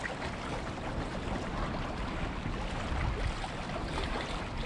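Steady wind and water noise: an even rushing sound, heaviest in the low range, as from wind buffeting the microphone over open salt water.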